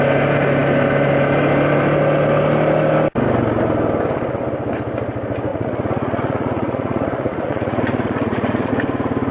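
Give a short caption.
ATV engine running as it is ridden along a trail.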